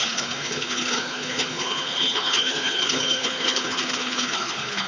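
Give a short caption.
Electric mixer grinder running at speed, grinding a wet paste of shallots, garlic, ginger and spice powders.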